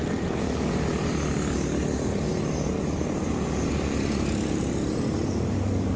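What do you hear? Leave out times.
Street traffic heard from a moving bicycle: motorcycle engines running nearby, their pitch shifting as they speed up and ease off, over a constant low rumble of wind and road noise.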